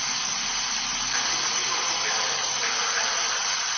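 Standing air cooler's fan blowing with a steady, loud hiss.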